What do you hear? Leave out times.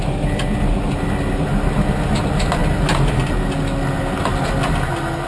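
Komatsu D61PXi bulldozer's diesel engine running steadily, heard from inside the cab, with scattered short knocks and rattles.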